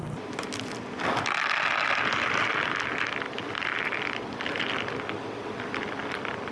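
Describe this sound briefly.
Dry tapioca pearls rattling and scraping in a clear plastic tub as they are poured and handled, a dense crackling of many small hits.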